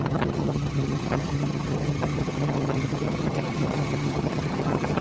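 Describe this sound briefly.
Motorcycle running steadily along a road at speed, with wind rushing over the microphone.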